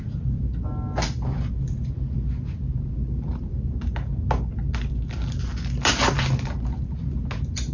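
Plastic wrapping being torn and crinkled off a 4K Blu-ray case: scattered crackles and rips, the loudest one about five and a half seconds in.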